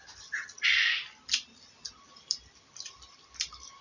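Close-up mouth sounds of a person chewing a mouthful of food eaten by hand: soft, sharp lip-smacking clicks about once a second, with a short breathy slurp about a second in.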